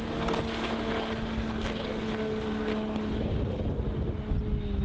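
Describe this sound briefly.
Volvo Penta 4.3-litre V6 sterndrive engine of a speedboat running at speed on choppy water, with wind noise on the microphone.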